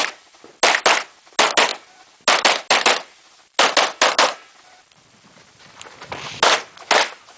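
Rapid handgun fire during a practical-shooting stage: about eighteen sharp shots, mostly in quick pairs (double taps on each target), with a pause of about two seconds midway while the shooter moves to the next targets, then the pairs resume.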